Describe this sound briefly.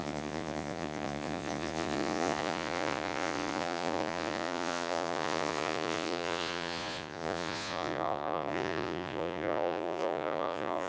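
Turbocharged twin-cylinder drag-racing motorcycle engines running loud, revved up and down several times.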